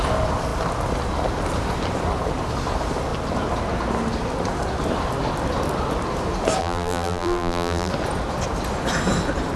Esslingen am Neckar, Deutschland - Am Postmichelbrunnen
Policemen on horseback pass by
Sony PCM-D50
Esslingen, Germany, 10 January 2014